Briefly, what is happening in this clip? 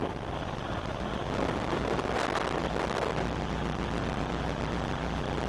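Steady low drone of a large car ferry's engines and deck machinery, heard on the open top deck, with wind noise throughout.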